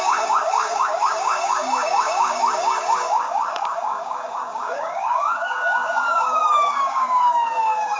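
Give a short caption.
Several emergency-vehicle sirens sounding together.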